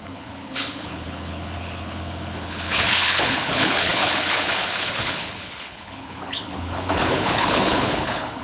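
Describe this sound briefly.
Front-loader garbage truck's engine revving to drive the hydraulic forks as they lift a dumpster over the cab, with two long loud crashing surges as the garbage pours into the hopper and sharp knocks as the bin is shaken out.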